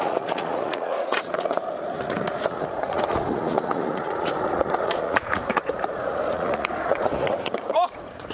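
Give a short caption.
Skateboard wheels rolling on a concrete skatepark surface, with repeated sharp clacks of tail pops and board landings.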